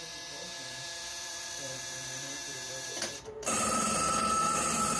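A WWII ship's radio auto-alarm being triggered: a steady buzzing tone of a simulated 4-second dash, a click about three seconds in, then the alarm bell starts ringing loudly about a second later, signalling that four good dashes of the distress attention signal were counted.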